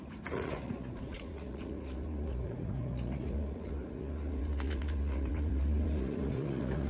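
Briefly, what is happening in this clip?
A person chewing mouthfuls of noodle soup close to the microphone, with a few short, sharp, louder sounds from the spoon and chopsticks in between. A faint steady hum runs underneath.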